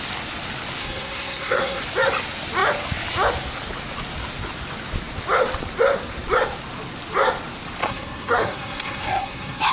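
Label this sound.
dog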